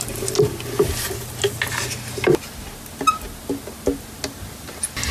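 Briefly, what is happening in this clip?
Thick blended kabocha squash purée plopping from a blender jar into an enamelled pot while a silicone spatula scrapes and taps the jar: a scatter of soft plops and light knocks.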